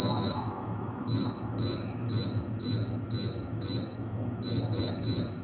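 Schneider dishwasher control panel beeping as its buttons are pressed again and again: about a dozen short, high beeps, roughly two a second, with a quicker run near the end before they stop.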